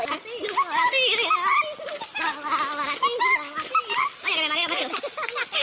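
Men's voices yelling and shrieking wildly without words: wavering, high-pitched cries in quick succession, some of it laughter-like.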